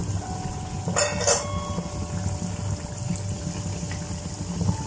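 Cashew nuts tipped from a steel bowl into hot ghee in a small pan, with a short clatter about a second in, then the ghee frying them with a low, steady sizzle.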